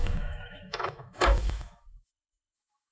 The sound of pressing buttons on an old cassette player
Casette, Click